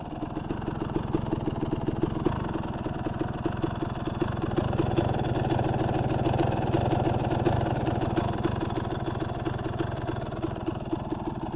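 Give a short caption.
Suzuki RM250's single-cylinder two-stroke engine idling steadily with a regular firing beat.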